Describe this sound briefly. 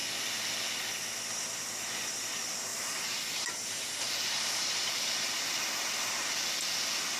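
Handheld gas torch flame hissing steadily as it heats a motorcycle suspension linkage rocker to loosen seized press-fit bearings. Two sharp clicks cut through it.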